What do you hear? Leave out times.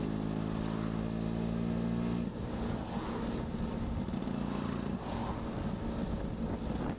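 Motor scooter engine running on the move, its revs climbing and dropping several times.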